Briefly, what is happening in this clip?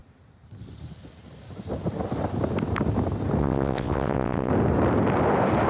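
Wind buffeting the microphone of a phone filming from a moving car, a dense rushing noise.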